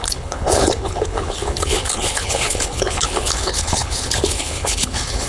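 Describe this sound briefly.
Close-miked eating of spicy rice noodle soup: wet chewing with many short mouth clicks and crunches.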